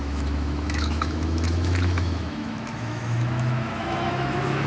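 A motor vehicle's engine running nearby: a steady low hum that shifts to a higher pitch about halfway through. Light clicks and rattles, from a child's bike with training wheels rolling on asphalt, are heard alongside it.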